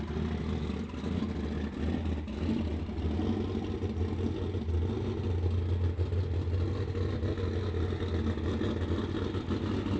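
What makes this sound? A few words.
vehicle engine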